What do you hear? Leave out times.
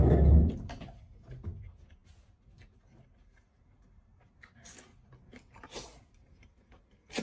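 Close-miked eating sounds.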